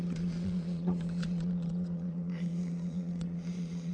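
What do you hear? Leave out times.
After a brief silence, a boat motor runs with a steady low hum, with scattered light clicks and knocks from the boat over it.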